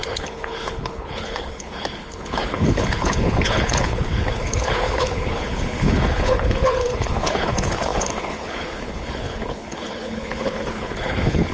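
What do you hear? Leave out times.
Mountain bike riding down a dirt singletrack: tyres rolling over dirt and dry leaves and the bike clattering over bumps, with wind buffeting the camera microphone. The noise swells and eases with the terrain.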